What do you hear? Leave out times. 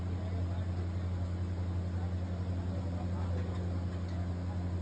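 A loud, steady low machine hum that stays unchanged throughout.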